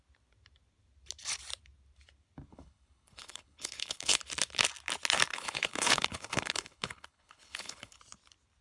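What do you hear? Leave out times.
Foil wrapper of a trading-card pack being torn open and crinkled.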